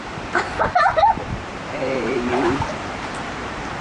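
Water sloshing and splashing in an inflatable paddling pool as a child wades and moves about in it, with short bits of voice over it.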